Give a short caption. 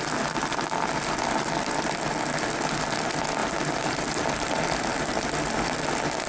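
Thin stream of hot water from a drip kettle pattering onto ground coffee in a paper filter, with a fine crackling fizz as the grounds start to bloom.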